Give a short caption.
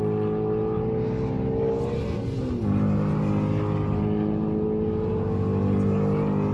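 Ford Shelby GT350R's 5.2-litre flat-plane-crank V8 running as the car passes along the track.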